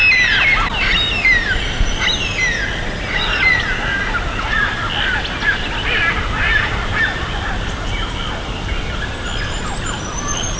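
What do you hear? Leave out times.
A flock of birds calling.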